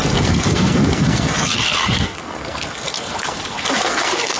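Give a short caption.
Wind gusting on the microphone over lapping lake water.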